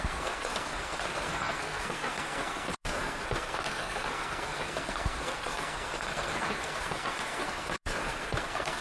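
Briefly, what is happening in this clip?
Steady rain falling.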